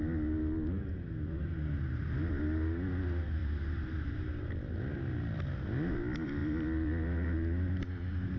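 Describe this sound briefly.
Motocross bike engine heard from the rider's helmet camera, its pitch climbing and falling again and again as the throttle is worked through gears and corners.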